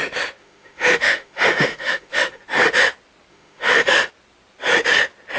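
A person with a cold in a sneezing fit, letting out a rapid series of about eight short, breathy gasps, several with a double catch, each under half a second.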